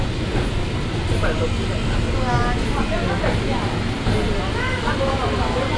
Lanzhou Market, Datong Dist., Taipei City - Walking in the market
Walking in the market, Traffic sound